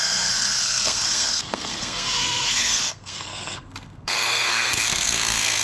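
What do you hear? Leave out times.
Makita cordless drill boring into a plastic cart handle, its motor speeding up and slowing several times.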